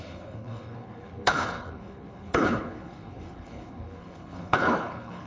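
Meat cleaver chopping through duck pieces on a thick round wooden chopping block: three sharp chops, the second about a second after the first and the third about two seconds later, each with a short ringing tail.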